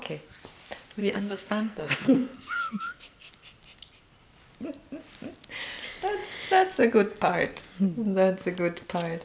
Maryann followed her love, and then-husband to Germany. She left behind a well-loved life-style and culture and a functioning life. There were a number of years that she even regretted leaving – as she tells us in reflection. But, Maryann grew strong on the challenges, and moved on to strengthen others: “the things that worried me, are the things I can make someone else strong from”.... and where she is now, she says, she has come home...
the entire interview is archived here: